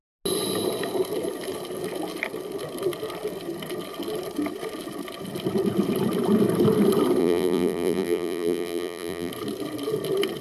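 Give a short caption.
Underwater sound of scuba divers breathing.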